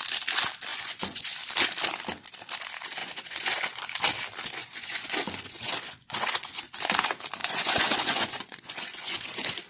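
Clear plastic wrapper of a baseball card pack crinkling and tearing as it is peeled off the card stack by hand, with a couple of brief pauses and stopping just before the end.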